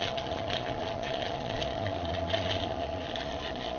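Plastic parts bag crinkling and rustling in irregular bursts as a replacement part is taken out of it, over a steady background hum.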